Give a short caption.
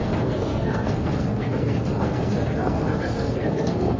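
CP 9500-series diesel railcar running steadily along the track, its engine and wheel-on-rail noise heard from the cab, with voices murmuring underneath.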